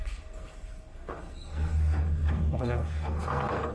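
Indistinct voices over a low rumble, with a brief tone right at the start.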